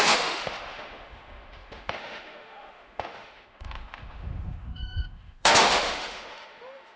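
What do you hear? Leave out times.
Handgun shots fired on an outdoor range, each with a long echoing tail.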